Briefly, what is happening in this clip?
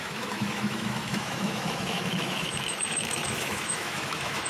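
Model railway steam locomotive and coaches running past on a curve of track.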